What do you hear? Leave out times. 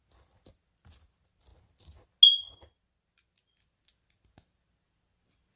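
Scattered faint clicks and rustles of small plastic Lego pieces being handled.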